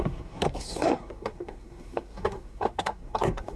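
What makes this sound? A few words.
pouring liquid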